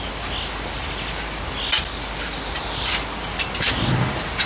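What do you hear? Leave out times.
Turf being cut and lifted with a long-handled digging tool.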